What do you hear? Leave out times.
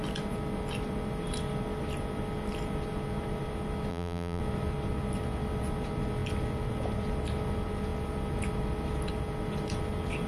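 Fingers mixing rice on a plate and chewing: soft, irregular small clicks and squishes over a steady hum.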